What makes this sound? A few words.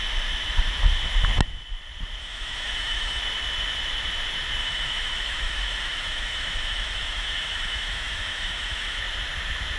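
waterfall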